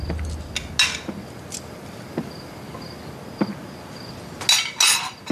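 Dishes and cutlery clinking as a plate is handled, a few light clinks with the loudest pair near the end, over faint crickets chirping steadily.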